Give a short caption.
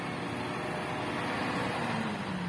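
Heavy vehicles climbing a steep road with diesel engines working, a coach bus and motorcycles passing first.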